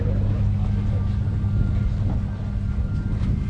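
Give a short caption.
A boat's engine running with a steady low hum, with wind and water noise around it.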